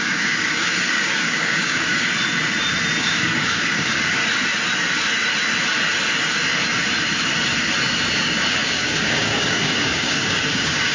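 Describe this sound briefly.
Airbus H145 helicopter's turboshaft engine starting up.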